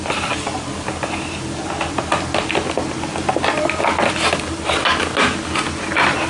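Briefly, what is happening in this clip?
Stiff clear plastic and cardboard packaging crackling and snapping as it is pulled apart by hand.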